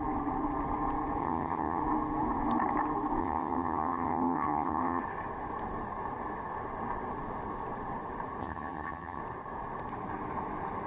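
Muffled riding and traffic noise on rain-soaked streets, with a steady hum and a single knock about two and a half seconds in. The hum stops abruptly about five seconds in, leaving a duller steady rush.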